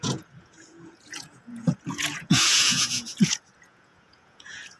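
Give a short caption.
Scattered light clicks and knocks as fishing line and tackle are handled in a small wooden outrigger boat.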